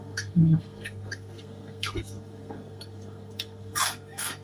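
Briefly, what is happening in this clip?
Eating from a rice bowl with a spoon.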